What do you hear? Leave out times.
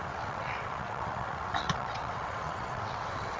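Steady outdoor noise on a field.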